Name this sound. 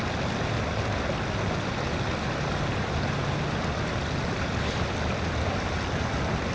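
ambient noise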